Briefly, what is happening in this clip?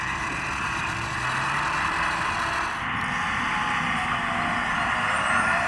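Radio-controlled model Hako street sweeper running, its small electric motors and front sweeping brushes making a steady whirring whine.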